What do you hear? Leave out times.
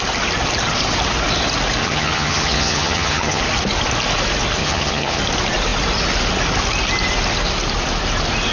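Steady trickling water with faint high chirps scattered through it, and a few short sharp clicks.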